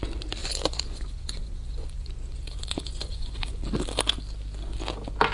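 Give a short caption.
Close-miked chewing and biting of braised pork ribs and wide noodles: wet chewing broken by many sharp crunches and clicks all through, over a steady low hum.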